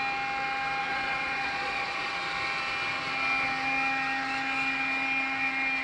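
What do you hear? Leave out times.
iRobot Scooba floor-washing robot running: its brush and wet-vacuum motors give a steady whine with several held tones over a low hum, which fades and comes back a few times as it works.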